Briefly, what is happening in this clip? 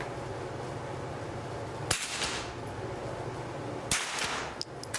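Single shots from a Schultz and Larsen .22LR smallbore target rifle, with a short ring of echo after each.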